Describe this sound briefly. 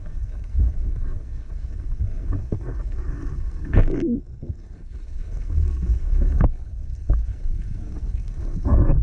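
Water heard underwater: a steady low rumble of moving water with scattered sharp clicks and a couple of brief brighter swells.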